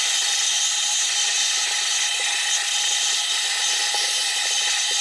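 Vacuum cleaner running steadily with a high whine, its nozzle sucking dust out of a netbook's bottom case.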